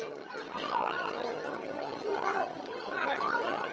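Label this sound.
voices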